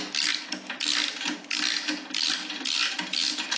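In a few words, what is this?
ratchet wrench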